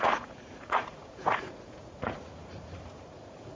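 Four faint footsteps on gravel, about two-thirds of a second apart.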